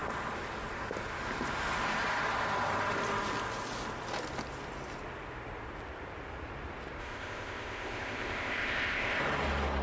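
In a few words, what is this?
traffic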